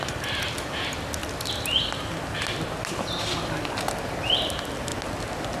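A bird gives short rising chirps every second or two. Over it, a few sharp pops crackle from the glowing charcoal embers, the loudest about three seconds in.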